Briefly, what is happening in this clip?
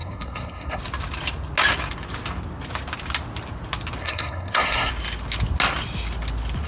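Small metal parts and tools being handled, clinking.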